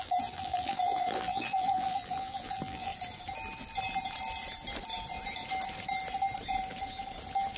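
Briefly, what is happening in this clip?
Bells on a grazing flock of goats and sheep, ringing and clanking without pause, with a steady ringing note over many small clinks.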